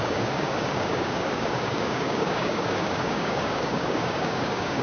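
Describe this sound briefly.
Water falling underground at a rapid rate: a steady, unbroken rush of pouring water.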